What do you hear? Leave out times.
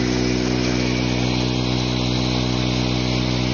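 Honda CD 70 motorcycle's single-cylinder four-stroke engine running steadily at a constant speed, driving a tubewell water pump. Water gushes from the outlet pipe into a concrete tank.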